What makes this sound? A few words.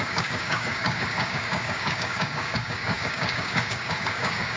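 washing machine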